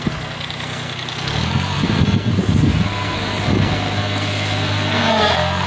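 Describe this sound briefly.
An engine running.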